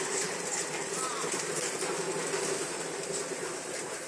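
Large cat exercise wheel turning under several running kittens: a steady rolling rumble with light clicking rattles.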